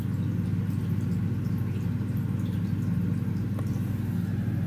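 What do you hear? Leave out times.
A steady low hum.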